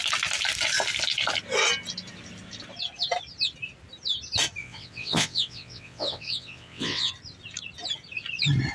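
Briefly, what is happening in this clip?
Fish pieces sizzling and crackling in hot oil in a wok.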